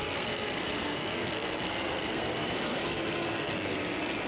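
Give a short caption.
Motor and propeller of a scratch-built Depron foam RC UAV in flight, recorded from its onboard camera: a steady whine under a loud rush of air.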